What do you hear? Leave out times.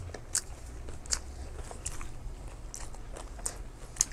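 A person chewing food with her mouth close to the microphone: many small, sharp wet mouth clicks through the whole stretch.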